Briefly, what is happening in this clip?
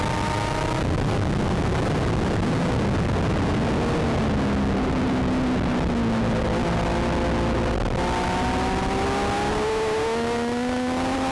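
Triumph Daytona 675's inline-three engine running hard on track, its pitch climbing and falling with the throttle and gear changes.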